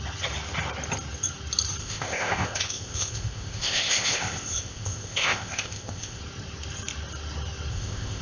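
Hands firming gritty potting soil around a succulent cutting in a small terracotta pot: soft scraping rustles and a few light clicks, mostly between about one and a half and five and a half seconds in, over a faint steady low hum.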